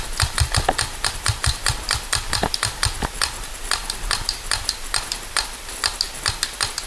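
Paintball markers firing rapid strings of shots, several a second, as sharp pops that run on unevenly.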